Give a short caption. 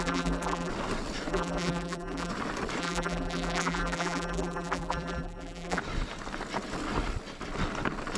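Commencal Meta TR mountain bike descending a bike-park trail at speed: a steady rush of Continental Kryptotal tyres rolling over dirt and rocks, mixed with wind on the helmet camera, easing briefly a few times.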